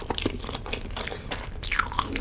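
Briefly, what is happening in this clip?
Close-miked chewing of salmon sushi: wet, sticky mouth clicks and soft crunches of rice and fish.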